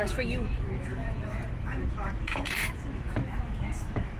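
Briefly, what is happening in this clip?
Cutlery and plates clinking at a dining table.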